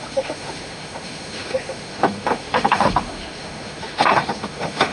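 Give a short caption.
Thin bamboo slats clicking and tapping against each other and against the bamboo bed frame as they are picked up and slotted into the frame's panel.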